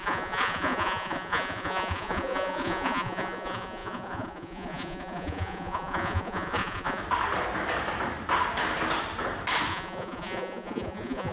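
Table tennis balls striking paddles and tables in ongoing rallies: quick, irregular sharp clicks, several a second, from more than one table.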